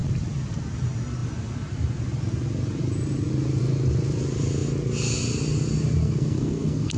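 Steady low rumble of a motor vehicle engine running close by. A brief higher-pitched sound comes about four and a half seconds in, and two sharp clicks come a couple of seconds later.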